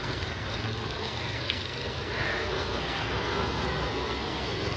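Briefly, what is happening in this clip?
A steady low engine rumble.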